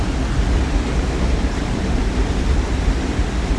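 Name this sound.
stream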